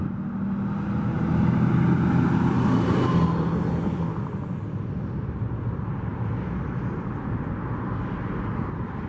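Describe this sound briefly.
Road traffic: diesel trucks and cars pulling away and passing, engine pitch rising and falling as they accelerate.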